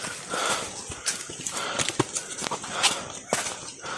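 Footsteps crunching and rustling on dry leaf litter and bamboo debris, an uneven series of light steps on a downhill forest path.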